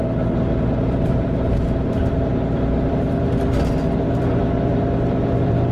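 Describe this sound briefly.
Volvo B9TL bus heard from inside the cabin while running, its engine drone joined by a slight cooling-fan whine, the 'hoover' sound.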